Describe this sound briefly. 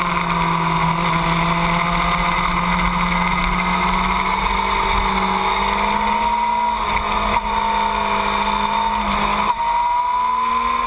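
2008 Yamaha R6's inline-four engine running at speed on a race track, with steady wind rush on the microphone.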